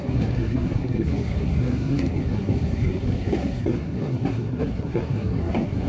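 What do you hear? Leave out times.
Passenger train running at speed: a steady rumble of the coaches with the clickety-clack of wheels over rail joints.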